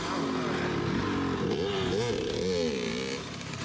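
Dirt bike engine revving up and down over and over as the bike is ridden, with wind noise on the microphone. The engine pitch rises and falls quickly through the middle, then the sound eases off a little near the end.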